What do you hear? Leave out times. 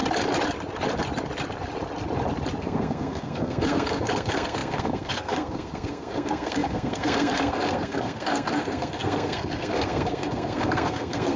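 1967 Pannonia P10's 250 cc two-stroke engine running under way.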